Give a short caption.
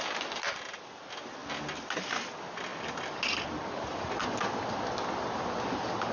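Scattered mechanical clicks and clacks of a Reximex Regime PCP air rifle being handled, loaded with a pellet and cocked.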